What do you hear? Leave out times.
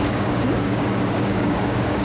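Steady, loud mechanical drone of commercial kitchen fans, with a low hum under an even rush of air.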